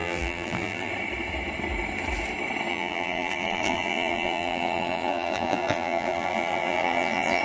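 Steady hiss with faint scattered crackles from a frying pan of cooking oil heating on a Coleman propane camp stove.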